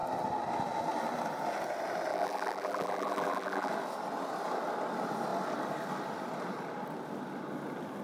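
Skateboard wheels rolling steadily downhill on asphalt, a continuous rumbling roll with no breaks.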